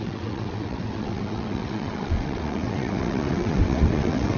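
Ocean surf breaking along the shore as a steady low rumble, with a few low thumps of wind buffeting the microphone and a faint steady low hum underneath that slowly grows louder.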